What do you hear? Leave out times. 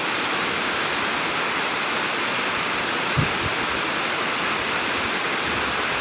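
Water of a stream cascading down a rocky channel at a waterfall, a steady, unbroken rush.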